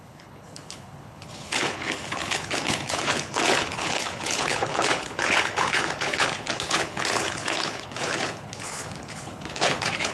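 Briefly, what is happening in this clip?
Scissors snipping through clear plastic shrink wrap, the plastic crinkling and crackling as it is cut and pulled, with taps and knocks as the wrapped backboard is handled.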